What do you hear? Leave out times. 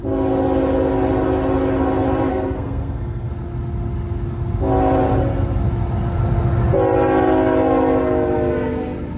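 Locomotive multi-chime air horn sounding the grade-crossing signal of long, long, short, long blasts over the steady rumble of the train.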